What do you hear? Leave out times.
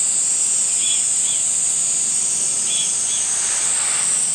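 Summer insect chorus: a steady, high-pitched buzz.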